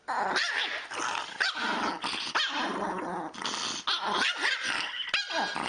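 A Pomeranian growling and barking in a long, wavering run of vocal noise, with a few short breaks in the second half.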